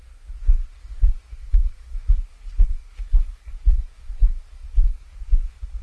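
Footsteps of a person walking on a dirt path, picked up as low, dull thuds about two a second through a body-worn camera, with a faint click on each step.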